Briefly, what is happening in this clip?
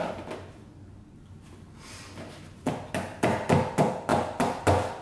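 Hands patting and tapping a cardboard box.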